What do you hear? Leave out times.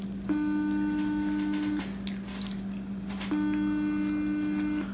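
Ringback tone of an outgoing phone call on speakerphone.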